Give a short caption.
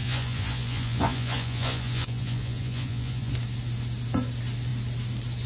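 Spatula stirring sticky glazed anchovies in a honeycomb-textured stainless pan, with a few sharp clicks against the pan. A faint sizzle from the still-hot pan.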